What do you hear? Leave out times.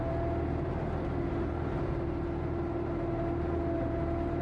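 Universal U650 tractor's four-cylinder diesel engine running steadily under heavy load while pulling a plough through deep ploughing.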